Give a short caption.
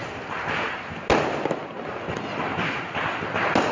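Fireworks going off.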